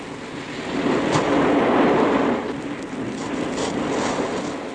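Sea surf washing on a beach, one wave swelling about half a second in and slowly ebbing, with a few faint knocks.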